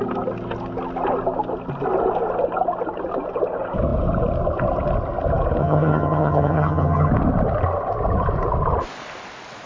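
Muffled underwater sound from a snorkeler's camera: held low tones, then heavy low rumbling and gurgling. About nine seconds in it cuts off abruptly to wind noise on the microphone above water.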